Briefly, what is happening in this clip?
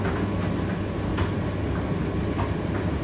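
Indesit IDC8T3 condenser tumble dryer running on high heat: a steady rumble from the turning drum and motor, with a few sharp clicks scattered through it.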